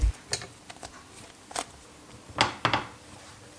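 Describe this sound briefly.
Dough being kneaded by hand on a countertop: about seven faint, soft knocks and taps at uneven intervals.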